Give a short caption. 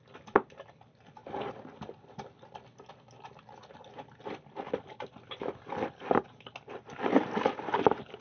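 A dog eating a soft home-cooked mix of chicken, kidney beans, lentils and rice from a bowl close up.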